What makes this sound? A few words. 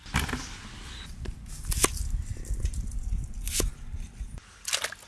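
pouring water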